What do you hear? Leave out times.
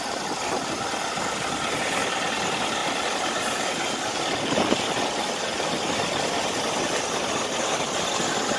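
Scania G400 tractor unit's diesel engine idling steadily, with a few light clicks and knocks.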